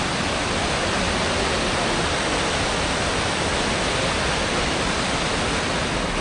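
Steady rushing of a fast mountain river, the Yamuna running close by: an even, unbroken roar of water.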